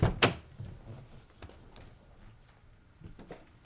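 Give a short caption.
A door being handled: clicks and knocks as it is unlatched and opened.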